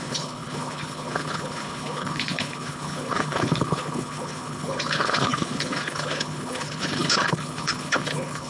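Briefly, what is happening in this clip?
Eurasian red squirrel handling and gnawing a nut on a wooden feeder tray.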